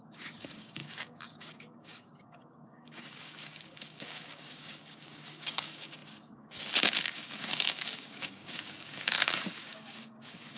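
Plastic bubble wrap crinkling and rustling as a doll is unwrapped by hand, with irregular crackles that get louder about six and a half seconds in.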